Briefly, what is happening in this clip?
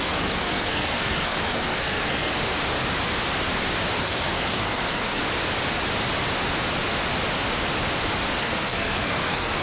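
Loud, steady static hiss from an analog FPV video receiver picking up no signal, because the video link from the crashed quadcopter is lost.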